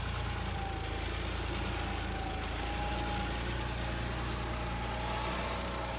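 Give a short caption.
John Deere 5310 tractor's three-cylinder diesel engine running steadily under load as it pulls a two-bottom reversible mouldboard plough deep through wet, heavy soil.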